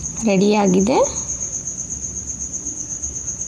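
Insect trilling steadily at a high pitch, in a rapid, even pulse.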